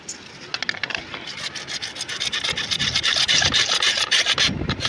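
A hand-held hacksaw blade sawing through a CPVC pipe: quick back-and-forth scraping strokes that start about a second in and grow louder.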